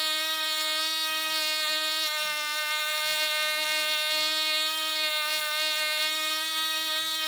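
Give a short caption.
Vintage Cox Tee Dee .049 two-stroke glow engine running flat out on 25% nitro fuel, swinging a 5x3 APC propeller at about 19,500 rpm. A steady, high-pitched buzz.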